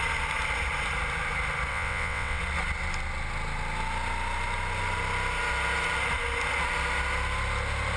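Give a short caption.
Sport bike's engine running hard on track, its pitch dropping several times as the rider slows for corners and climbing again as the throttle opens, over steady wind rush on a camera mounted low on the fairing.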